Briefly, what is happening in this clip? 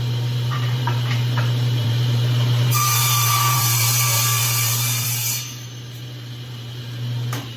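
Table saw motor starting and running with a steady hum.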